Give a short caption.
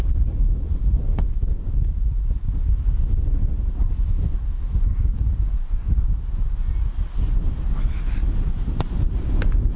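Heavy wind buffeting on the microphone throughout. Through it come a few sharp, isolated thuds of footballs being kicked and caught.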